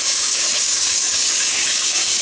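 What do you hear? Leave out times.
Flour-dredged chicken breasts searing in hot olive oil in a deep pot: a steady high sizzle.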